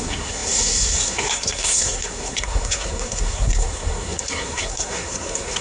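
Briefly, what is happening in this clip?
Chihuahua mother licking her newborn puppy: soft, faint wet smacks and clicks from her mouth, over a low rumble of hands handling the puppy.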